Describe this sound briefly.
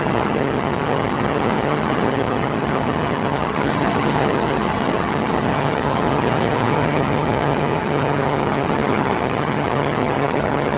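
KiHa 40 diesel railcar pulling into the platform: a steady rumble of engine and wheels.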